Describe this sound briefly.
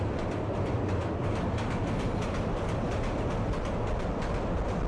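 Metre-gauge passenger train running fast across a river bridge, wheels and coaches clattering loudly.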